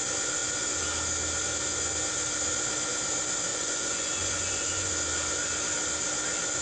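Steady whirring hum of a running electric motor, with a constant high whine and hiss that never pauses.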